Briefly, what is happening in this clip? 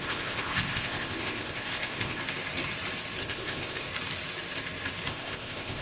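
N gauge model train running along the track: a steady whirr from its motor and wheels on the rails.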